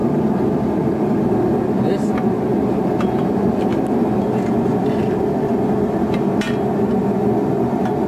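A loud, steady drone throughout, with scattered light metallic clicks and clinks of hand tools against engine parts.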